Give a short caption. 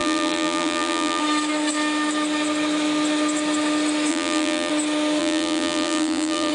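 Lih Woei LH-8101 CNC wood router running, a steady hum held at one unchanging pitch over a hiss.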